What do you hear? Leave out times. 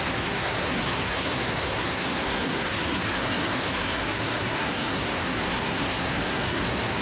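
Steady rush of water from Öxarárfoss waterfall and the rapids of the river below it.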